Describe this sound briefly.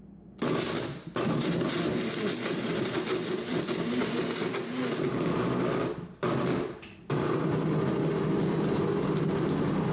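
Countertop blender pulverising a whole raw fish with a lemon wedge in water.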